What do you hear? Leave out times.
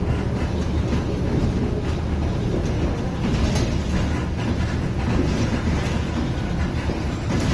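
Volvo B7R LE city bus with a Marcopolo Viale body driving, its diesel engine giving a steady low rumble under a continuous clatter of small rattles.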